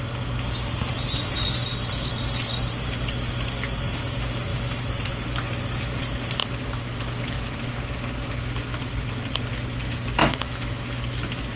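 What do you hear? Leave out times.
N scale model freight train running on track: a steady low hum from the locomotive's motor, with scattered light clicks of the small wheels over the rails.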